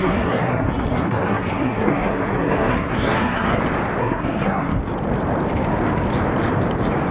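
Wind rushing over the onboard camera's microphone on a Parkzone Radian RC glider in flight, a steady noisy rush. A faint wavering high whine rides over it.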